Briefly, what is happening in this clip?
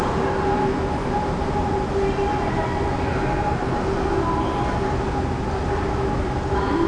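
Subway train running, a steady rumble under a constant hum.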